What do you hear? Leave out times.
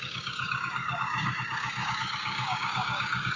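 Diesel tractor engine idling steadily, an even low pulsing beat, under a steady hiss.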